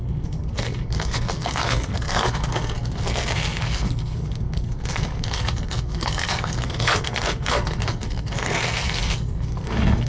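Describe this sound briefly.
Foil wrappers of Panini Phoenix football card packs crinkling and tearing as they are handled and ripped open by hand, in irregular bursts with two longer stretches of crinkling.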